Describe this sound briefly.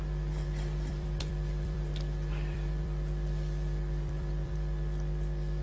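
Steady electrical hum on the broadcast audio.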